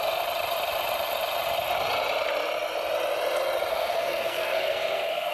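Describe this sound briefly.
Radio-controlled hydraulic model trucks and machines running: a steady whine throughout, with motor tones rising and falling in pitch several times and a few short knocks.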